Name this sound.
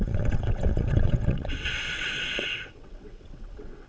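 diver breathing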